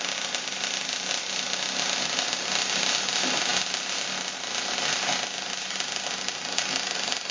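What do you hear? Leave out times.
MIG welding arc from an Everlast Cyclone 262 welder.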